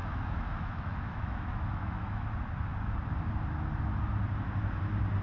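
Steady traffic noise from the surrounding motorway-junction roundabout, with a low engine hum that builds about two seconds in.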